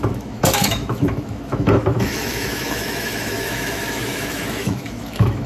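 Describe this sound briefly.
A kitchen knife chopping through ears of corn on a wooden cutting board: a run of sharp, uneven knocks. Before and after the chopping, water runs from a kitchen tap.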